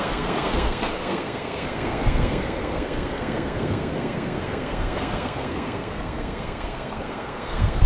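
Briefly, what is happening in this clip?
Small surf waves washing and breaking against a concrete breakwater, a steady wash.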